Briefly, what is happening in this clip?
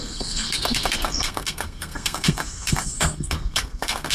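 Footsteps crunching over dry grass and leaves: a run of sharp, irregular crackles.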